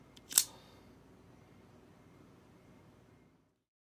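A single sharp click from a hand at the camera about half a second in, then faint room tone that fades out to silence.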